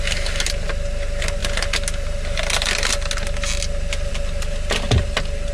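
Plastic cheese-slice packet crinkling and rustling as slices are peeled off, densest about two and a half seconds in, over a steady low hum. A single sharp knock about four and a half seconds in.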